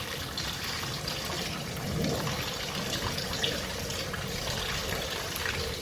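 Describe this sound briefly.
Wolf-husky hybrid dog gnawing and licking a water buffalo horn: wet chewing and scraping sounds with scattered sharp clicks of teeth on the horn, over a steady background hiss.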